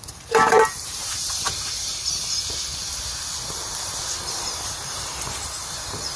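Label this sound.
pan lid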